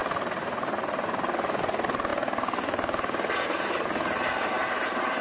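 Eurocopter EC130 helicopter lifting off into a hover: a fast, steady rotor chop under the turbine's whine, which grows stronger about halfway through as it climbs.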